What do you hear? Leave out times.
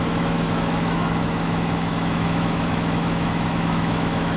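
A large engine running steadily at constant speed, a low, even drone that does not rise or fall.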